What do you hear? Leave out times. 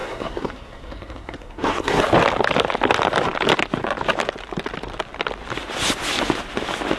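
Rustling and crinkling of camping gear being handled and packed up, with many scattered sharp clicks and crackles.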